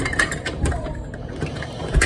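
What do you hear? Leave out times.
A sharp knock.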